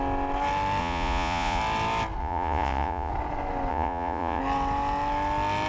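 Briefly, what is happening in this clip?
Porsche 981 flat-six through a Soul Performance valved exhaust, driven hard: the engine note climbs under throttle and drops sharply at each lift or gear change, several times over, with a brighter, harder edge in the loudest pulls.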